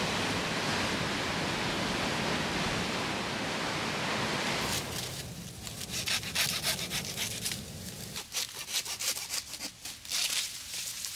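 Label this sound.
campfire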